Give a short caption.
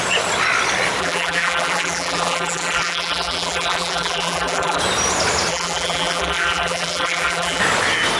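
Waterbirds calling.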